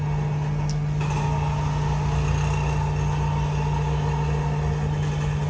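Steady hum of a hot-air rework station's blower running, with a low drone underneath; a faint click about a second in, after which a higher steady whine joins the hum.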